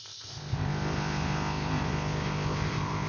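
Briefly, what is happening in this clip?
Steady high insect hiss with a few light clicks.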